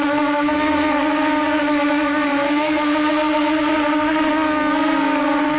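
Walkera Runner 250 quadcopter's brushless motors and propellers buzzing steadily in flight, the pitch wavering a little, with a thin steady high whine above it.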